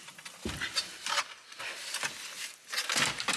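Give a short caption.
Knocks, clunks and scraping from a Saab 9-3 sunroof glass panel and its frame being lifted and handled.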